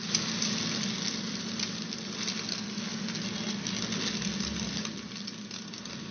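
Beaten egg sizzling and crackling in hot oil in a nonstick frying pan as a plastic slotted spatula folds and presses the thin omelette. A single sharp tap about one and a half seconds in.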